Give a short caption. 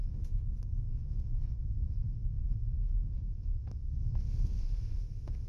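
Low, steady rumble of a car's engine and tyres heard from inside the cabin as it drives slowly along a rough dirt track, with scattered light knocks from the bumpy ground.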